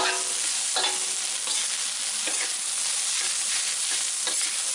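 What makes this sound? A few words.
wok stir-frying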